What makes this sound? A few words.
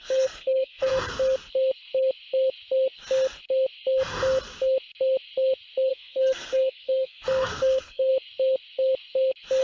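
heart monitor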